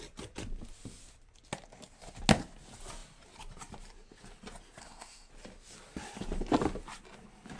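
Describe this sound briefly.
Packing tape on a cardboard case of trading-card boxes being slit and torn open, with cardboard flaps scraping and rustling. Two sharp knocks.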